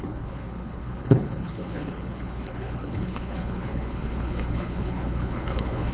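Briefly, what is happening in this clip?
Scattered metal clicks and knocks as a Sherline mill headstock with its motor is fitted back onto the Z-axis saddle, over a steady low hum that slowly grows louder.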